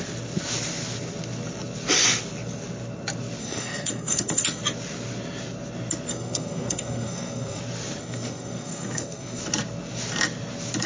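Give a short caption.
Scattered metal clicks and clanks of a woodturning lathe chuck being handled and tightened with its T-handle chuck key.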